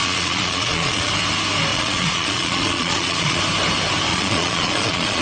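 Steady background hiss with a constant low hum and no distinct sounds standing out.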